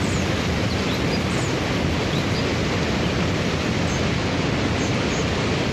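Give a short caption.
Waterfall and rapids rushing in a steady, even noise, with faint short high chirps scattered through it.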